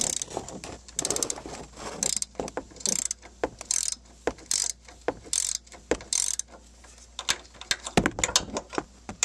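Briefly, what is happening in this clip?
Hand ratchet clicking in repeated strokes as it turns a nut on a front strut's upper mount.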